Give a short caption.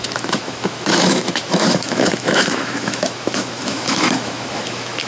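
Cardboard shipping box being opened: packing tape being cut and peeled, with cardboard scraping and rustling and sharp handling clicks, in irregular bursts with short pauses.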